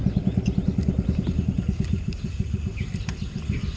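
A small engine running steadily with a rapid low putter, easing off slightly in the second half.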